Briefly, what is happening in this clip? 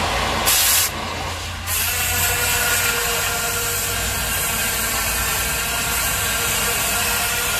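Oxy-acetylene cutting torch running with a steady hiss as its flame and cutting-oxygen jet cut through a steel tube.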